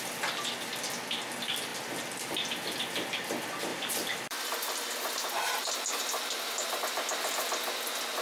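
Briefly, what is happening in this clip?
Cornstarch-coated pork pieces slipping one by one into oil at about 180 °C in a carbon-steel wok, giving a light sizzle with small clicks of metal.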